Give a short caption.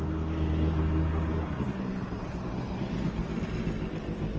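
Small quad bike (ATV) engine running at a steady pace.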